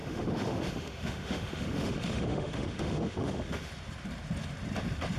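Iranian-built passenger coaches of a train rolling past close by: a steady low rumble of wheels on rail, with repeated sharp clicks as the wheels cross rail joints.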